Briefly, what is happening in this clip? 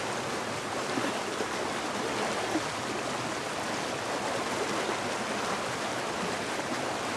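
Shallow mountain stream rushing over rocks: a steady wash of running water.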